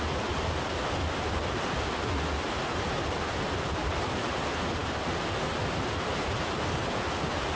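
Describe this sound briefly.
Glacier-fed Kennicott River rushing: a loud, steady wash of water noise with a deep rumble underneath.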